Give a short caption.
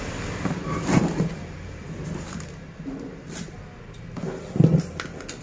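A cardboard carton being handled: the plastic strapping band scrapes and rustles along the box as it is pulled by hand, with a few sharp knocks spaced through.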